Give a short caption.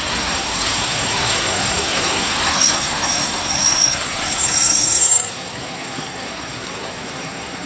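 A city bus passing close by on a rain-wet road.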